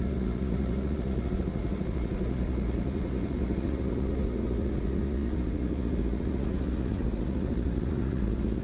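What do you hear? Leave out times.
Vespa PX 150's single-cylinder two-stroke engine running through a DRC Victory racing exhaust, holding a steady speed with small rises and falls in pitch.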